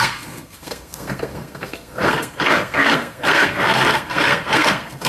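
Woku hand roller bender being rolled back and forth along the edge of a metal standing seam roofing panel: a sharp click near the start, then from about two seconds in repeated scraping, rubbing strokes about two a second as the wheels press the first slight crease into the panel.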